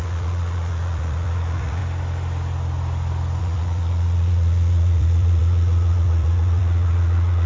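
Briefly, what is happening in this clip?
Maserati Levante GranSport's twin-turbo V6 idling steadily in Sport mode with a deep low exhaust hum, heard from outside the car.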